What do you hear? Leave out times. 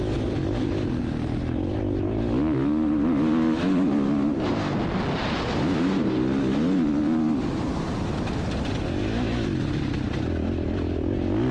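Husqvarna motocross bike's engine heard on board, revving up and falling back over and over as it accelerates, shifts and brakes around the track, with wind noise on the mic and occasional knocks from the bike.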